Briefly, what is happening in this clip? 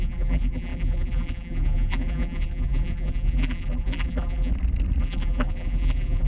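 Steady low rumble and wind buffeting on the microphone of an action camera on a cyclocross bike ridden fast over a rough grass-and-dirt course. Scattered sharp knocks and rattles come from the bike jolting over bumps.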